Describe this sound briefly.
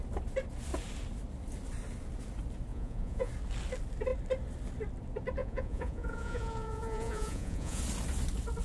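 Feather-footed bantam chickens calling.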